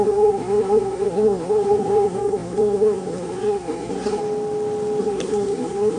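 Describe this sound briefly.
Meditation bowl bell ringing out after a strike.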